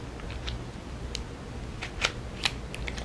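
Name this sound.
fishing reel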